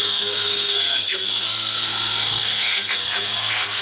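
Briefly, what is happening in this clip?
Angle grinder running with its abrasive disc pressed against rusty sheet steel, a steady grinding noise over a high motor whine.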